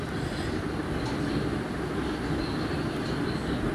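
Steady low rumble and hiss of background room noise, with no distinct events.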